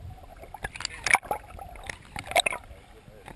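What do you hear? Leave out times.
Water sloshing around a waterproof camera held at the surface in shallow water.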